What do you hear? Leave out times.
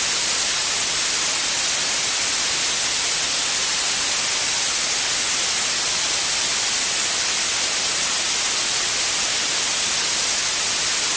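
Steady white noise: an even, unchanging hiss, strongest in the high pitches.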